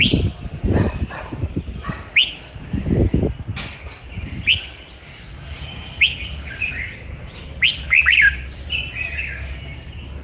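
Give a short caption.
Red-whiskered bulbul singing short, sharp, whistled phrases and chirps.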